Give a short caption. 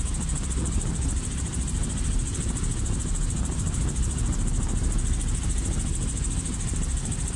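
Robinson light helicopter's engine and rotor running steadily: a loud, unbroken drone with a constant high hiss over it.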